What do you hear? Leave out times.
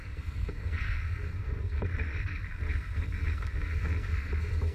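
Wind buffeting a boom-mounted action-camera microphone and water rushing and spraying under a windsurf board planing over chop.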